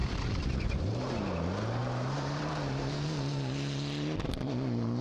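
Mitsubishi Lancer Evolution rally car driven hard on a gravel stage. The engine revs drop and climb again about a second in, then hold high, and break briefly for a gear change near the end. Tyres crunch and spray gravel as the car passes close.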